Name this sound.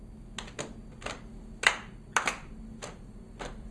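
hand clapping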